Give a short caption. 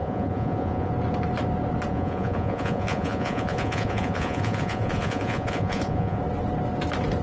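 Hand screwdriver driving screws into a foam RC jet's airframe, with irregular small clicks and ticks as the screws are turned and the parts handled, over a faint steady hum.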